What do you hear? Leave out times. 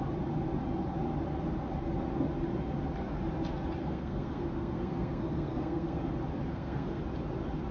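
Steady airliner cabin drone at cruise: engine and airflow rumble with a low hum.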